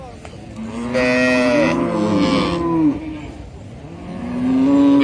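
Cow mooing twice: a long moo about half a second in that lasts about two seconds, and a second, rising moo starting near the end.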